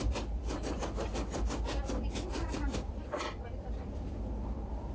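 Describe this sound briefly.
Rattan strands of a rattan chair frame being cut, snapped and pulled apart.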